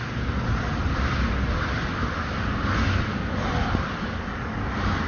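Passing highway traffic: a steady rush of tyre and engine noise from vehicles going by on the road.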